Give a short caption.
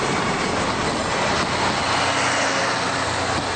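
C57 steam locomotive and its train approaching.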